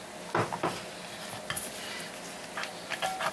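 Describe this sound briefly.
A wooden pestle grinding and stirring in a ridged ceramic suribachi in rapid, even scraping strokes, working miso into sansho-leaf (kinome) paste.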